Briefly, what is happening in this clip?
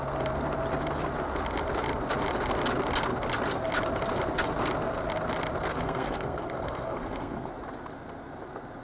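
Jeep Wrangler driving along a bumpy dirt trail, heard from a dash camera inside the cab: the engine runs steadily under many small knocks and rattles.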